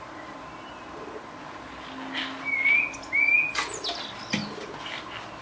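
Garden birds calling: two short whistled notes that rise and fall, a little under a second apart near the middle, among fainter chirps, with a sharp tick just after them.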